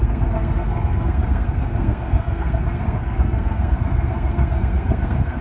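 Winton marine diesel engine of the classic yacht Portola running steadily, heard near its exhaust stack as a low, even engine sound.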